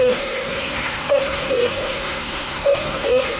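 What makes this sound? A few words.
bird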